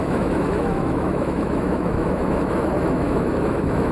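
Loud, steady rushing of fast-flowing floodwater, with a low hum and a crowd's voices faint beneath it.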